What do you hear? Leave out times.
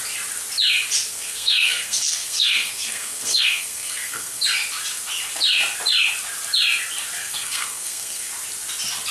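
Sliced onions frying gently in oil in a non-stick pan, a steady sizzling hiss.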